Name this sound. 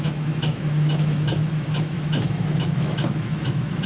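ticking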